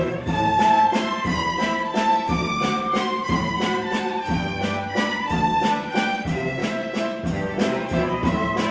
"Le Solar" - La Comète - St-Etienne
Orchestre du Conservatoire Régional de St-Etienne
Extrait du concert.
ZOOM F3 + AudioTechnica BP 4025
Auvergne-Rhône-Alpes, France métropolitaine, France, 1 October 2022